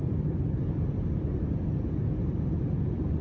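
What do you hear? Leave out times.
Airbus A321-200 cabin noise: a loud, steady low roar of the engines and rushing air, with a faint steady hum.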